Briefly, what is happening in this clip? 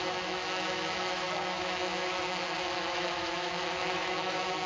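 Tarot X8 octocopter's eight electric motors turning DJI 1552 propellers in flight: a steady hum made of many tones at once.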